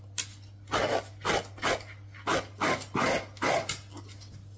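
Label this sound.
scraping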